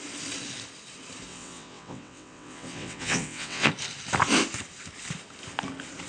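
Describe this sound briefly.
Loose sheets of paper being handled and turned over on a table close to the microphones: soft rustling.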